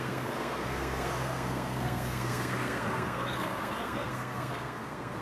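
Steady low vehicle engine drone with road noise, and indistinct voices underneath.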